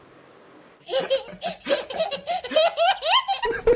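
After a quiet second, loud high-pitched laughter breaks out, rising and falling in pitch. Near the end it gives way to a man's hearty laugh in short, even bursts, about four a second.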